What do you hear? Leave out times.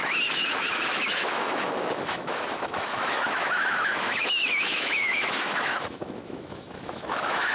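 PCM Erwin 5 radio-controlled model plane flying past, a high whine that rises and falls in pitch.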